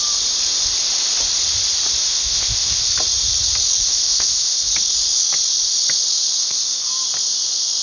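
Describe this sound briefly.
Dense insect chorus: a loud, steady high-pitched buzz.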